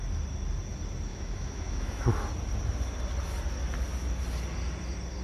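Crickets trilling steadily, one unbroken high tone, over a low rumble. A brief falling sound comes about two seconds in.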